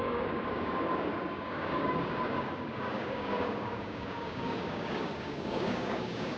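Jet airliner's engines running loud as it passes, a steady rush with a faint whine slowly falling in pitch.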